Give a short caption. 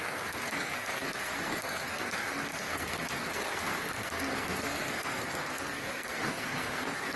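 Rain falling steadily, a soft even hiss, with a few close drops ticking sharply now and then.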